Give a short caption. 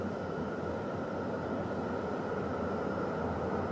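São Paulo Metro Frota J train running in an underground station: a steady rumbling hum with a faint high whine, growing gradually louder.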